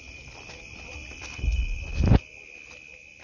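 Crickets chirping steadily in a high, pulsing trill at night, with a brief low rumble about halfway through that is the loudest sound.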